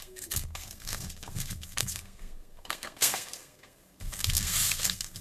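Foil Bowman baseball card packs crinkling and rustling in irregular bursts as they are handled and stacked by hand.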